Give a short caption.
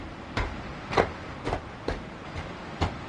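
Hammering: dozens of sharp, irregular blows.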